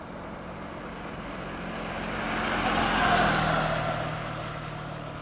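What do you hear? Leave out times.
Road traffic passing along a rural main road.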